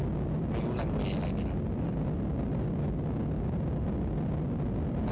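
Steady, loud cabin noise of a Thai Smile Airbus A320 in flight, heard from a window seat over the wing: jet engines and rushing air making a deep, even roar.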